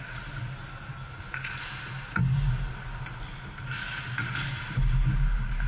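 Ice hockey play around the goal: sharp clacks of sticks and puck, the loudest about two seconds in and another about two seconds later, over a steady rink noise whose low rumble grows louder near the end.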